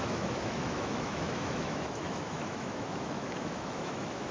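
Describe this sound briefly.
Whitewater of a river rapid rushing, a steady loud rush of water noise.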